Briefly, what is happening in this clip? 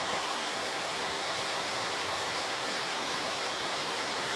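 Steady rushing of water circulating in a reef aquarium, with a faint steady hum underneath.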